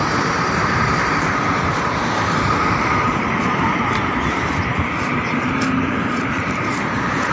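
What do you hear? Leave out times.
Steady outdoor city din: an even rumble of traffic and urban noise with a faint steady hum, unchanging throughout.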